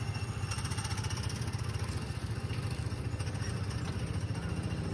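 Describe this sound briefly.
Small gasoline engine of a Tomorrowland Speedway ride car running, a steady, fast-pulsing low rumble heard from the driver's seat.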